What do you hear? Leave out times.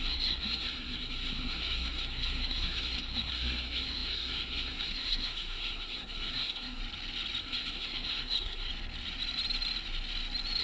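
Volvo FH16 700 truck's 16-litre straight-six diesel engine pulling away on a snowy road.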